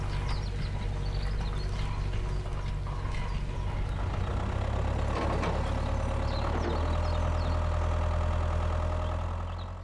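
Tractor engine running steadily with a low drone, with light rattling and two sharp knocks about 5.5 and 6.8 seconds in; it cuts off near the end.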